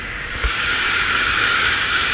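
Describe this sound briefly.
Rushing air buffeting the microphone of a head-mounted camera during a fast speedriding descent.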